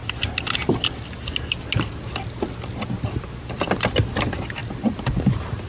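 Scattered light clicks and ticks of a folding Torx key set being handled, its metal keys swung and clicked against the plastic handle.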